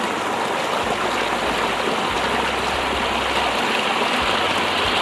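Small woodland stream splashing down a rocky channel in a series of little cascades: a steady rush of running water, swollen by recent rain.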